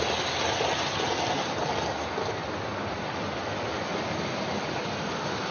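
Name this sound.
model train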